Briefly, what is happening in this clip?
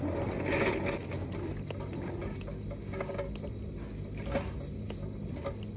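Mini excavator's diesel engine running steadily, with irregular clanks, knocks and scraping as the machine works.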